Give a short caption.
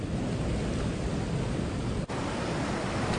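Loud, steady rush of whitewater in a creek rapid, heard from a kayaker's helmet camera.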